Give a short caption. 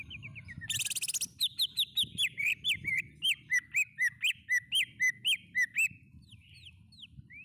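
Cucak ijo (green leafbird) singing: bursts of fast, loud whistled notes and chattering trills.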